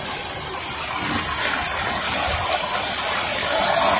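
Steady rushing hiss that grows louder over the first second or so and then holds.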